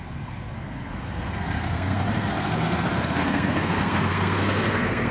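Highway traffic: a small pickup passes, then a large tri-axle cargo truck drives by close. Its diesel engine and tyre noise grow louder from about one and a half seconds in and stay loud.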